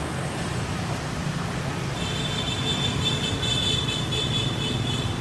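Steady street traffic rumble. A high, fluttering tone sounds over it for about three seconds, starting about two seconds in.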